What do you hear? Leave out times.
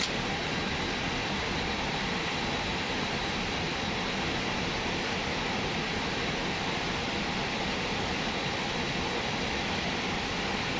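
Airbus A320 flight deck noise while the aircraft rolls along the runway: a steady roar of engines and airflow at an even level, with a faint high steady whine.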